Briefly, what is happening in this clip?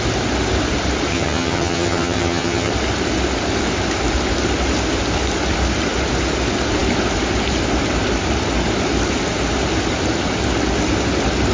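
Steady rushing of water running through a concrete weir spillway.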